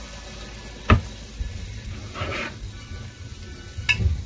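Pholourie batter balls frying in hot oil with a steady sizzle. There are two sharp knocks, the loudest about a second in and another near the end, as the metal batter scoop strikes the pot.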